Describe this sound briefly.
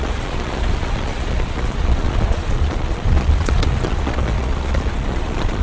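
Steady rain falling.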